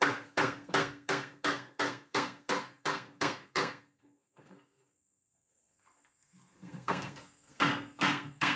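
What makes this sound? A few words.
hammer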